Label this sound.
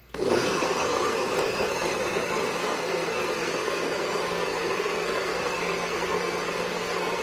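blender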